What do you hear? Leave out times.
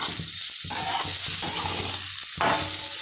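A metal spatula stirring and scraping spiced potato pieces in a metal kadhai, with several sharp scrapes against the pan over a steady frying sizzle as the dry potato sabzi is sautéed.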